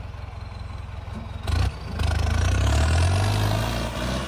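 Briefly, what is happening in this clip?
Ford 6810 tractor's turbocharged diesel engine running under load as it pulls a disc harrow through soil, rising and falling in level, with scattered sharp knocks.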